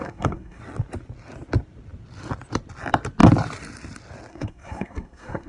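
Glitter slime being squished and worked by hand, giving a string of irregular wet clicks and pops, the loudest about three seconds in.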